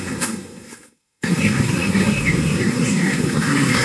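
Background noise cuts out briefly about a second in, then outdoor ambience returns with a quick series of short, faint bird chirps.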